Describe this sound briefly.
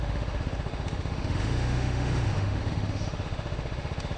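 Motorcycle engine running under way, under heavy wind and road rush.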